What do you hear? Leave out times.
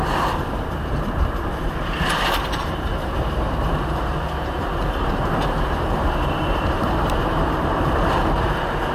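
Inside a car: engine and tyre rumble as it pulls away from a near stop and speeds up along the road, with a few short knocks.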